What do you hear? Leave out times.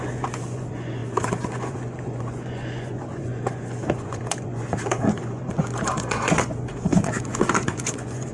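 Hands opening a baseball card hanger box.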